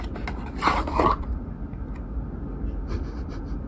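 Cardboard box and paper wrapping rubbing and scraping as a glass bottle is slid out of the box. There are two louder scrapes about a second in and a few faint rustles near the three-second mark.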